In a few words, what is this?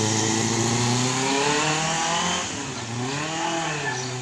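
motorcycle engine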